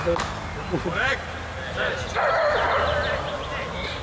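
Two sharp handclaps right at the start, then a low outdoor murmur of distant voices. About two and a half seconds in comes a brief high-pitched call lasting under a second.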